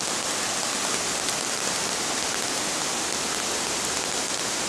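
Steady rain falling, an even hiss dotted with the sharp ticks of individual drops landing close by.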